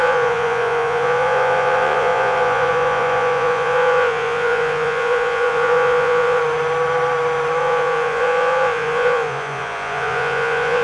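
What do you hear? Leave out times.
Multirotor drone's motors and propellers whirring steadily, the pitch wavering slightly up and down with throttle changes.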